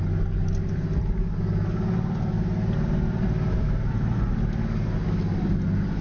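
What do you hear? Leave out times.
Four-wheel-drive's engine running at low revs, heard from inside the cabin as the vehicle crawls over a rough dirt track, with a few sharp knocks and rattles from the body over the bumps.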